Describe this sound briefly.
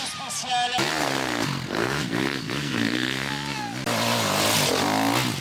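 Enduro motorcycle engines revving hard, their pitch repeatedly climbing and dropping as riders accelerate and shift through the course. The sound changes abruptly a few times from one bike to another.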